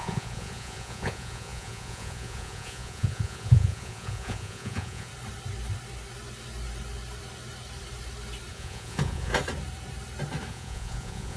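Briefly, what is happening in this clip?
Canola oil heating in an empty nonstick pan on an electric stove.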